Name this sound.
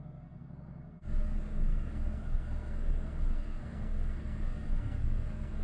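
truck engine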